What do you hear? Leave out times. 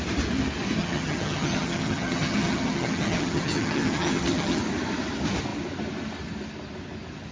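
Freight cars of a passing train rolling by with a steady rumble and clickety-clack of wheels over the rails, with brief high-pitched wheel squeals now and then.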